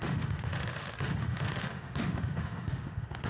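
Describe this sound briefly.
Aerial firework shells bursting in quick succession: a continuous run of deep booms and sharp reports, one after another.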